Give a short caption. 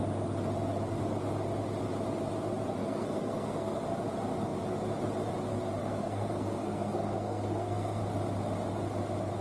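Steady heavy drone of Hino 500 dump trucks' diesel engines running hard side by side.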